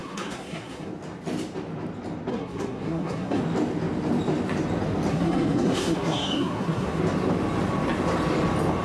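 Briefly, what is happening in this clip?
Heavy metalworking machine running with a loud steady drone and rattle, broken by a few sharp clanks.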